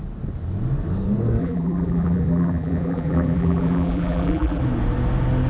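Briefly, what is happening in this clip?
Mercedes-AMG GLE 53's 3.0-litre inline-six engine and exhaust running hard in a tunnel. The engine note rises and falls several times as the driver accelerates and lifts off, over steady tyre and road noise.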